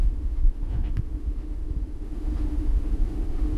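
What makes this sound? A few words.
room noise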